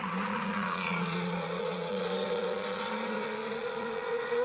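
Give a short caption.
BMW E36 3 Series coupe race car passing at speed under hard throttle.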